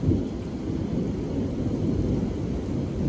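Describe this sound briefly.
Steady rain falling.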